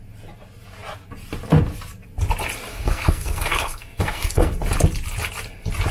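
Hands squeezing and turning marinated chicken pieces in a stainless steel bowl: wet squelching with irregular thumps, the sharpest about one and a half and four and a half seconds in.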